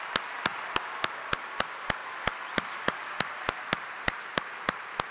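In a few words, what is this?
applause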